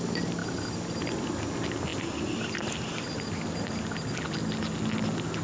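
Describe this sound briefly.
Cat licking and chewing flaked tuna from a bowl: irregular small wet clicks and smacks of its tongue and jaws, over a steady thin high tone in the background.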